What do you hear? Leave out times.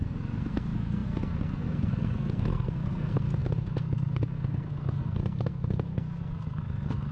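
Two-stroke single-cylinder engine of a TRS RR 300 sidecar trials outfit running and revving up and down as it is ridden slowly through a trials section, with frequent knocks and clatter from the outfit.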